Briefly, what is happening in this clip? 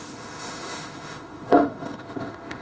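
A short hiss.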